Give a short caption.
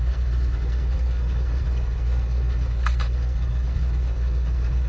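Side-loader log truck's engine idling steadily.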